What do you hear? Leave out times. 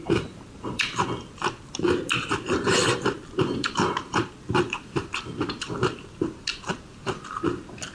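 Close-miked chewing of raw cucumber and radish pieces.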